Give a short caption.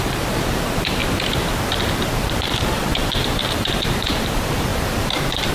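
Typing on a computer keyboard.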